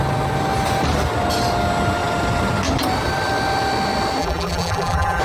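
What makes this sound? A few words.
tail lift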